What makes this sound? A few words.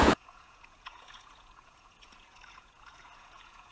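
river water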